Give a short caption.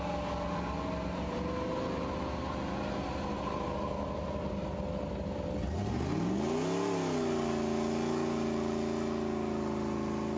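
Pontiac Trans Am V8 engines at high revs. A steady engine note during a tyre-smoking burnout.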